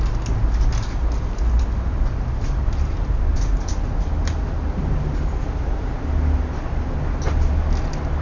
Ob železnici, Maribor, Slovenia - corners for one minute
one minute for this corner - ob železnici 4